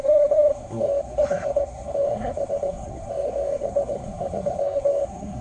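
Morse code (CW) from an Elecraft KX3 transceiver: a single steady mid-pitched tone keyed into dots and dashes, over faint receiver hiss. The keying stops shortly before the end.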